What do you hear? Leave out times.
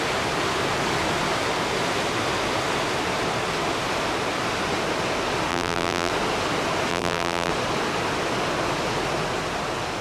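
Steady rushing of a waterfall's water pouring into a canyon.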